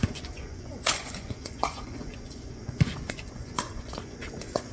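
Pickleball paddles hitting a plastic ball back and forth in a soft rally at the net: a sharp pock about once a second, the loudest about a second in, with lighter ticks between.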